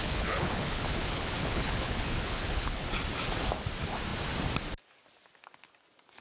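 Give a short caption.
Loud, steady rushing noise on a body-worn camera's microphone.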